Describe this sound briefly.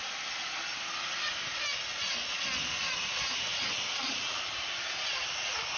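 Electric angle grinder running steadily while its disc grinds down a cow's hoof, a high whine with grinding and scraping as the disc bites into the horn.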